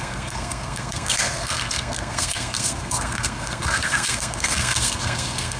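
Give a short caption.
Square of origami paper being folded by hand: faint, scattered crinkles and creasing clicks as its flaps are opened and pressed flat, over a low steady hum.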